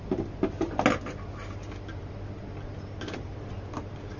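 Small clicks and rustling of electrical wires and connectors being handled and fitted at a terminal strip, a cluster of them in the first second and a few more near three and four seconds, over a steady low hum.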